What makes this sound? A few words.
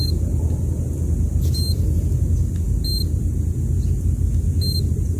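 beeps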